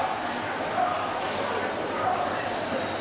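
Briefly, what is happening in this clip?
Dogs barking and yipping over a steady babble of many voices.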